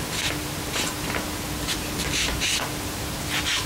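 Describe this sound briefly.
Felt-tip marker pen scratching across paper in a dozen or so short strokes, tracing an outline.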